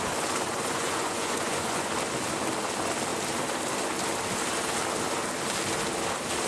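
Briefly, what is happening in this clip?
Navy MH-60 Seahawk helicopter hovering, its rotor and turbine engines running steadily.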